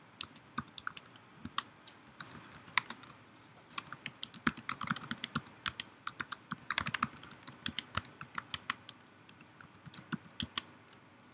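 Computer keyboard typing: faint, irregular runs of keystrokes with short pauses between them.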